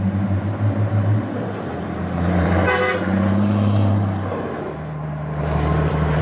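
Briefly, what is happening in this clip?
MAN TGA truck with a straight-piped diesel exhaust running loud as it drives up, passes close and pulls away.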